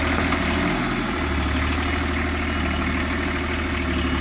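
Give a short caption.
Engine of a remote-controlled Kawasaki Mule utility vehicle running as it drives.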